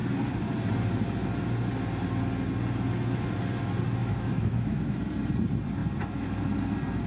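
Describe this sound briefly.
Diesel engine of heavy earth-moving machinery running steadily.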